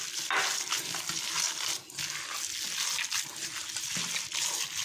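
Hands kneading minced meat with onion and peppers in a stainless-steel bowl: irregular wet squishing and squelching, with a few sharper clicks of the meat and fingers against the bowl.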